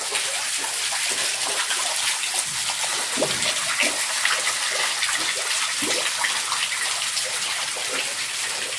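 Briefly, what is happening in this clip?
Water dripping and trickling off a rock overhang into a shallow rock pool, a steady splashing hiss made of many small drops: the low dry-season flow of a waterfall that runs fully only in the rains.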